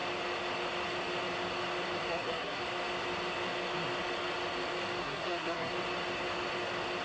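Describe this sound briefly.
Metal lathe spinning up.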